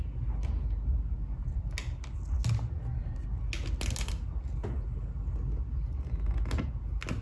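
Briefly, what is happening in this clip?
Plastic shrink-wrap being torn off a cardboard iPhone box as it is handled and turned over on a desk: scattered sharp crinkles and taps.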